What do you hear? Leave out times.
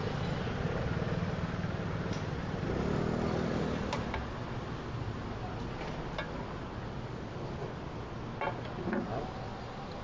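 Street ambience.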